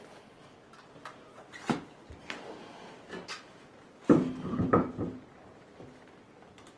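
An alloy wheel being lifted onto a car's hub: scattered knocks and metallic clinks, with a louder clatter of several knocks about four and a half seconds in as the wheel goes onto the hub.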